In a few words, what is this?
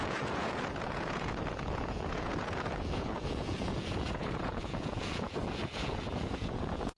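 wind noise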